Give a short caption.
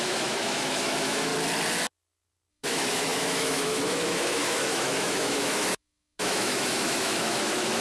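Dirt-track open-wheel modified race cars' engines running at racing speed, under a heavy even hiss.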